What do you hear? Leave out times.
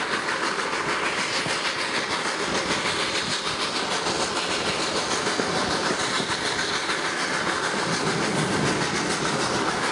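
Steam-hauled excursion train running, heard from an open window of one of its passenger coaches: a steady rumble and clatter of wheels over the rails.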